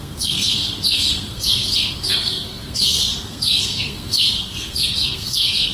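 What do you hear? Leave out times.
A chorus of many small songbirds chirping and singing on a spring morning.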